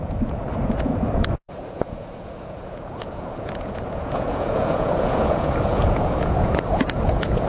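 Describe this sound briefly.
Floodwater rushing and gurgling under gusty typhoon wind that buffets the microphone, with scattered small splashes and ticks.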